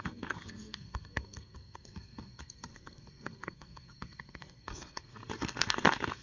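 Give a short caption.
Paper rustling and crinkling as hands handle a homemade paper blind bag and a small paper slip.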